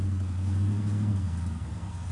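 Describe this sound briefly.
Gasser-style car's engine running, mostly steady, with several short revs, as the car is driven and slid around on snow.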